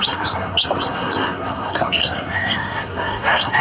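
Young game-fowl chicks peeping: short, high cheeps that rise quickly in pitch, several birds calling a few times each second.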